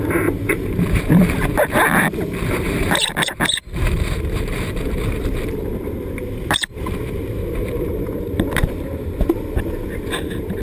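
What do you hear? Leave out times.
Strong wind buffeting the microphone aboard a sailing yacht plunging through heavy seas, a steady deep rush with water and spray sweeping over the deck. Several sharp knocks stand out.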